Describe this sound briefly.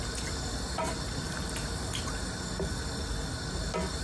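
Wooden spatula stirring a watery spinach and fish curry in a nonstick wok, the liquid sloshing, with a few sharp knocks of the spatula against the pan.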